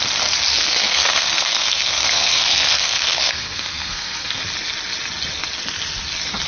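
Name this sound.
frying food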